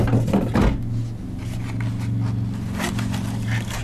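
Small clicks and rustles of hard plastic card holders being handled and lifted out of a foam-lined box, several in the first second and a couple more about three seconds in, over a steady low hum.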